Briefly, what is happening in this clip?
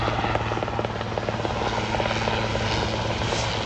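Marine One, a Sikorsky VH-3D Sea King helicopter, flying low and descending to land: steady, loud rotor and turbine noise.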